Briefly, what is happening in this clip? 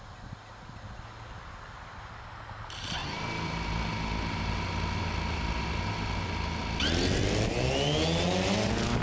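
DJI Phantom 2 quadcopter's four motors and propellers, heard from the drone's own camera.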